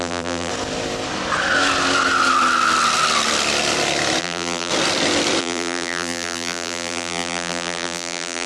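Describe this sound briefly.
Racing kart engines running hard as several karts pass, their pitch rising and falling through the corners.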